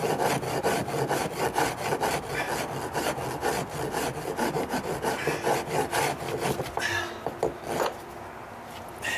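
Hand rasp scraping over a wooden deck stair tread in fast back-and-forth strokes, smoothing out a gouge. The strokes stop about seven seconds in, followed by a couple of knocks.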